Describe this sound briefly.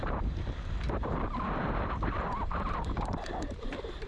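Wind rushing and buffeting over the microphone of a rider on a cyclocross bike moving at speed, with scattered knocks and rattles over rough ground.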